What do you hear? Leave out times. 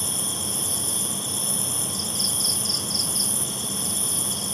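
Night chorus of crickets and other insects, several steady high trilling tones running together.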